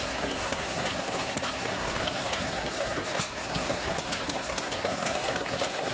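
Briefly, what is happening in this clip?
Vintage stationary engines, among them a small red hopper-cooled engine with twin flywheels, running steadily at idle together. The sound is a dense, even mechanical clatter of exhaust beats and valve gear with no change in speed.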